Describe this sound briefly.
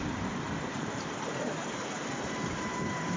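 Electric tram running.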